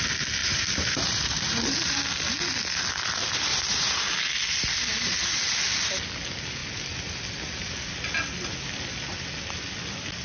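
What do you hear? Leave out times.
Food sizzling in hot oil on a portable gas stove.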